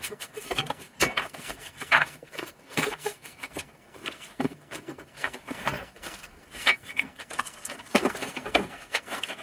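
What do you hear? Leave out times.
Household objects being picked up, set down and wiped during cleaning: irregular clicks, knocks and rustles.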